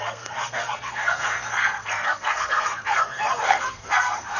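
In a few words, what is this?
dog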